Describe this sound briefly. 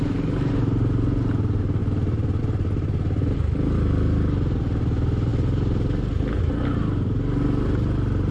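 Motorcycle engine running steadily while the bike is ridden along a rough dirt track, with a little rattling.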